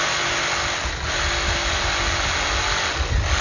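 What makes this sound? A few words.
power saw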